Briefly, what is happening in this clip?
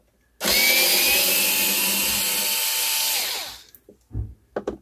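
Cordless electric screwdriver backing screws out of a turntable's bottom panel.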